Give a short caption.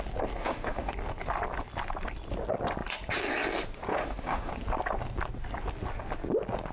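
A person eating black bean sauce noodles with chopsticks.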